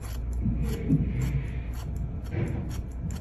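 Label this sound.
scissors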